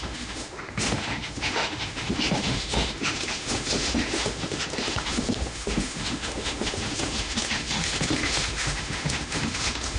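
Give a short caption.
Eight-week-old F1B mini goldendoodle puppies panting and scuffling at play, their claws clicking and tapping on a hardwood floor. There are a few brief louder sounds.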